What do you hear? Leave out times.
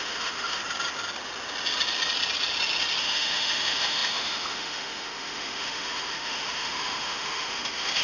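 Sound-fitted model diesel locomotive's DCC sound decoder playing a diesel engine running, through the model's small speaker.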